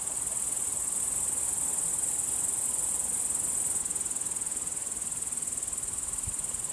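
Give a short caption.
Crickets chirring steadily in a dense, high-pitched chorus.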